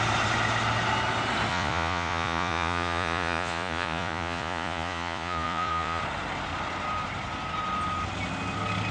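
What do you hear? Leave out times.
Truck traffic at a stoplight.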